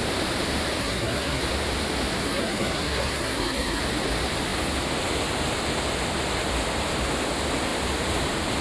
玉門關, 埔里鎮成功里 - stream
stream
Binaural recordings
Sony PCM D100+ Soundman OKM II